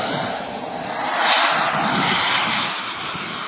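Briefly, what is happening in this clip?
Fighter jet's engines during low passes overhead.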